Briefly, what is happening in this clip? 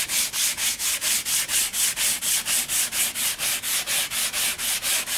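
Sanding block rubbed back and forth over the face of a wooden board by hand.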